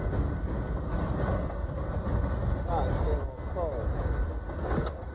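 Union Pacific mixed freight train rolling past, a steady low rumble.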